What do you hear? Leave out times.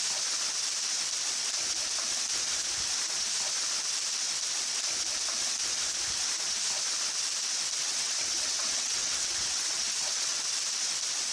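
Steady rushing water of a waterfall, an even hiss that runs on without a break.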